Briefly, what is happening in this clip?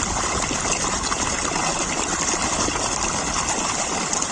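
Steady rush of churning, foaming water, an even hiss that keeps up without a break.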